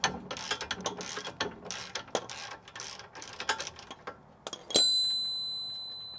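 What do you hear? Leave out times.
Socket ratchet wrench clicking in repeated strokes as a bolt is turned.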